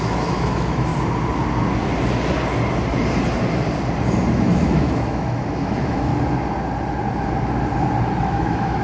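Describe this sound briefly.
MTR M-Train running through a tunnel, heard from inside the car: a steady rumble of wheels, motors and tunnel noise.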